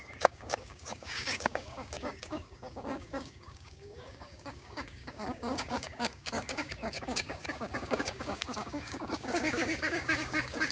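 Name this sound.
knife chopping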